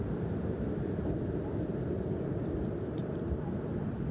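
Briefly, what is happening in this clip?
Wind blowing across the microphone with surf breaking on the beach behind it: a steady low noise that swells and eases gently.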